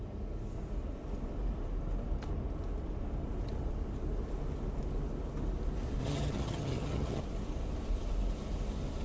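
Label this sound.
car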